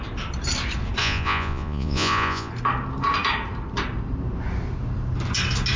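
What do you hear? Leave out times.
A steady low engine hum from the truck.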